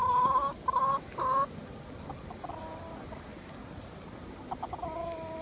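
Chickens calling: three loud, short pitched calls close together in the first second and a half, then a fainter call and, near the end, a longer drawn-out call.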